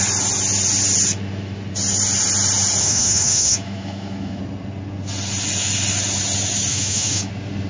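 Airbrush spraying acrylic paint in three hissing bursts of about two seconds each, the trigger pulled and released between them, over a steady low hum.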